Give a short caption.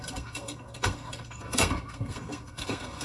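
Knocks and clunks of a tent trailer's stove-and-sink counter being pushed down into its stowed position.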